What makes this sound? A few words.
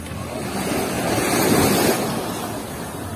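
ocean waves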